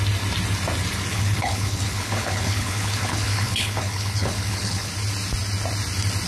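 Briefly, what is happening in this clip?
Chopped onion and turmeric sizzling steadily in hot oil in a stone-coated pot as raw chicken pieces are laid in to fry. Scattered light knocks and clicks run through it.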